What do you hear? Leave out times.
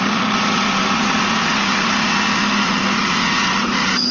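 Drill press running at about 3000 RPM with a flat-ground driver bit pressed hard onto a steel washer, a steady motor whine with grinding friction noise. The friction heats the washer to red heat as it is friction-welded to the steel strip.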